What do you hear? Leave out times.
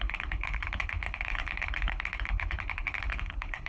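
GMK67 mechanical keyboard with Boba U4T tactile switches being typed on quickly, a fast run of key clacks.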